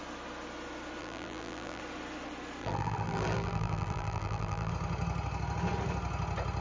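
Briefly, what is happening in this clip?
Wood-Mizer LT35HD sawmill's engine running steadily.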